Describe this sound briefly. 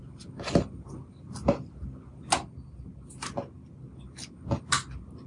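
Clear slime with crumbled pink blush powder being kneaded and squeezed by hand, giving irregular sticky clicks and pops.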